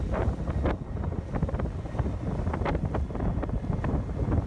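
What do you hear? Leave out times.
Strong wind buffeting the microphone, with the rush and splash of choppy sea around a boat under way.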